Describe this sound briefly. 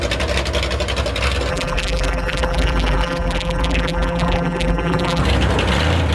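Ford mega mud truck's V8 running through open headers as the truck rolls along slowly.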